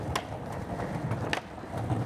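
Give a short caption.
Skateboard wheels rolling on concrete, with about ten sharp clacks spread through as the board and trucks strike and grind a concrete curb ledge.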